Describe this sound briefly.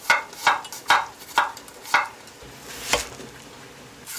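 Kitchen knife slicing garlic cloves on a wooden cutting board.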